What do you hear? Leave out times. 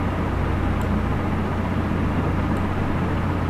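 Steady background noise with a strong low hum and a rushing hiss.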